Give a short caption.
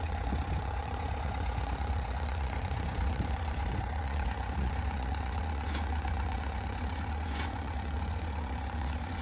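Engine of a small tracked rice-hauling cart running steadily as it drives over muddy rice stubble.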